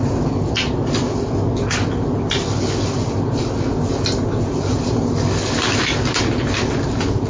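Close mouth sounds of a person chewing pizza: sparse, soft wet clicks and smacks over a steady low hum, with a quicker run of them about five and a half seconds in.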